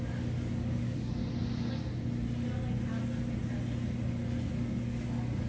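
Steady low machine hum holding one pitch, with faint voices in the background and a brief soft hiss about one and a half seconds in.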